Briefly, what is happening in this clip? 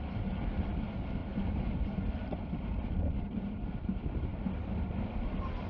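Wind rushing over the microphone of a camera carried on a racing bicycle: a steady, loud low rumble.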